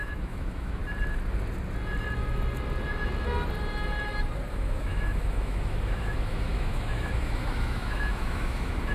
Dongcheng Rd., Pudong New Area - At intersection
Traffic signal sounds, Binaural recording, Zoom H6+ Soundman OKM II
Shanghai, China, 21 November 2013